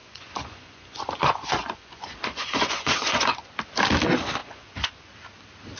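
Plastic DVD case being handled: scattered clicks and rustling, with the sharpest knock about four seconds in as the case is set down on a blanket.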